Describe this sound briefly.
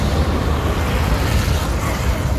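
Street traffic.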